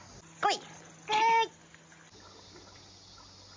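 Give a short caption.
Brief animal calls: three short chirps.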